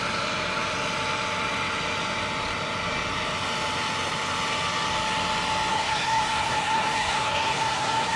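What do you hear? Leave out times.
Heavy diesel construction vehicles, a dump truck and a front-loader tractor, running steadily.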